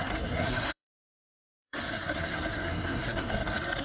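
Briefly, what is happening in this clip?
Mountain bike ridden over a rough forest trail: loud, constant grinding and rattling, with grit grinding between the disc brake pads and rotors, the wear that destroyed the rear pads.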